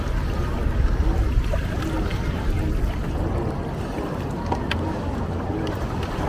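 Pedal-powered water bike moving across calm water: water swishing along the hull over a steady low rumble, with a faint hum that swells and fades about once a second.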